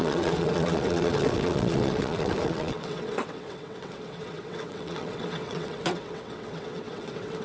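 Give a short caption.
Small animal-feed pellet machine running steadily as pig-feed mash is pressed into pellets, a loud, even mechanical hum.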